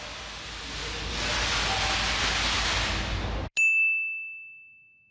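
Steady hiss that grows louder about halfway through, cut off abruptly about three and a half seconds in by a single bright ding that rings and fades over about a second and a half.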